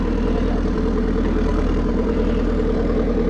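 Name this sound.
backhoe loader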